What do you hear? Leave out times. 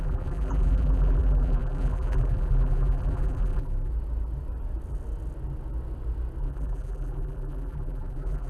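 A car's engine and tyres heard from inside the cabin while driving: a steady low engine drone over road noise.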